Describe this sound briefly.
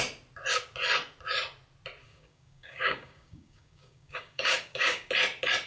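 Metal palette knife scraping and smearing thick paint on a palette in short repeated strokes.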